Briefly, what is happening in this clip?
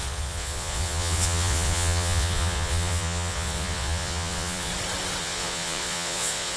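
Small waves washing and breaking over shore rocks, under a heavy rumble of wind on the microphone.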